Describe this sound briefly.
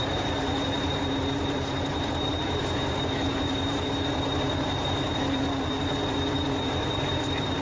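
Engine of Hastings diesel-electric multiple unit 1001 (a Class 201 'Thumper') running steadily, with a deep rapid throb, a steady hum and a thin high-pitched whine over it.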